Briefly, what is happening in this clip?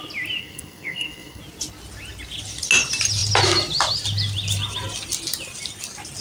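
Electric hand mixer whipping cream in a glass bowl.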